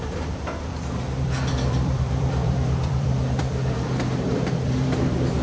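Freight train of tank cars rolling slowly past, with a steady low engine hum and rumble and several sharp clicks and squeaks from the wheels on the rails.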